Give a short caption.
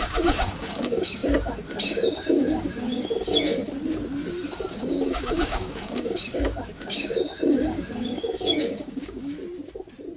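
Pigeons cooing over and over.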